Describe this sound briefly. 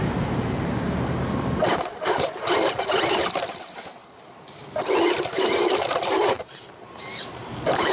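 RC car driving over dirt and gravel in short bursts of throttle, its motor and tyres on the ground heard from a camera mounted on the car.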